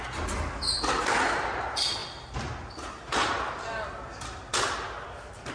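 Squash rally: the rubber ball struck hard by rackets and hitting the court walls, several sharp cracks about a second or so apart, echoing in the glass-walled court hall.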